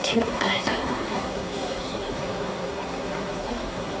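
A brief, faint whispered murmur with a few soft clicks in the first second, then near silence: room tone.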